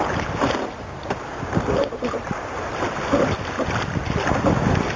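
Sea kayak moving through choppy sea: water slapping and splashing irregularly against the hull, with wind buffeting the microphone.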